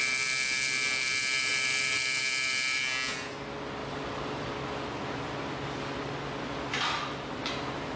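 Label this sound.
welding arc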